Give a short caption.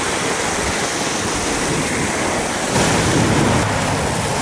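Small waves on Lake Michigan breaking and washing up onto a sandy beach, a steady rushing surf that jumps abruptly louder or softer a few times.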